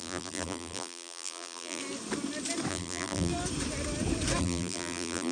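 Water hissing from a hose nozzle over a celery-packing table, with clicks and rustles of celery stalks and plastic sleeves being handled, and faint voices of workers nearby. A low rumble comes in about three seconds in and lasts a couple of seconds.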